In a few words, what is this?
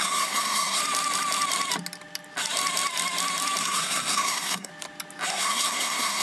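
sewing machine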